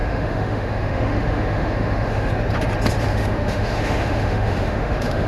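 Steady low hum and hiss inside a parked car's cabin with the car switched on, with a few faint clicks from handling the slides.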